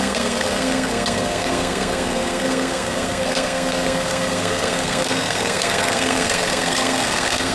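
A steady machine-like drone: an even hiss over a low, two-note hum, with scattered sharp clicks. It cuts off suddenly at the very end.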